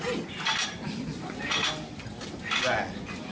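Barbell bench press reps, each marked by a short sharp sound about once a second.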